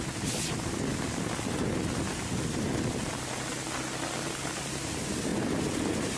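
Motorcycle riding through standing floodwater in heavy rain: the engine runs steadily under a continuous wash of splashing water and rain.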